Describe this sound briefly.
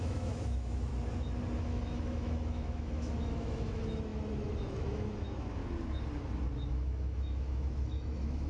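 Volvo B7TL double-decker bus under way, heard from the upper deck: its straight-six diesel pulls with a deep rumble through the ZF automatic gearbox.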